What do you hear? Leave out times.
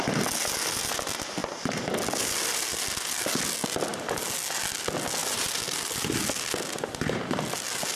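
Crackling fireworks going off in a dense, continuous stream of sharp pops and crackles.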